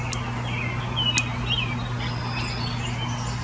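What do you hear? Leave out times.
Several birds chirping with many short, quick calls, over a steady low hum and background noise.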